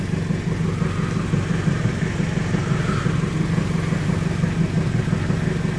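Pickup truck engine idling steadily with a low, even hum.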